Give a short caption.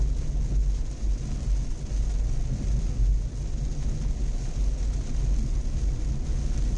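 A car driving along a road: steady low rumble of engine and tyre noise.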